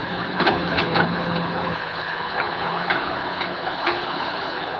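Demolition excavator at work: a low engine hum under a scattered series of sharp knocks and clanks from the machine and the rubble it is working, about eight in all, irregularly spaced. The hum drops away near the end.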